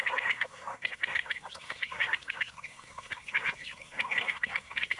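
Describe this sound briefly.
Common quail calling over and over in quick, rhythmic runs of short notes: a recorded quail call of the kind played to lure quail.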